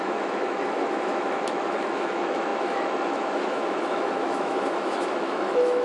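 Steady cabin noise of a jet airliner in flight: an even rush of air and engine noise with faint steady hums running through it. It cuts off suddenly just before the end.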